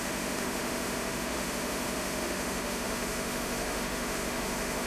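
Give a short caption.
Steady mechanical hum and whirr of a film projector's motor running, with constant hiss, unchanged through the picture's cuts.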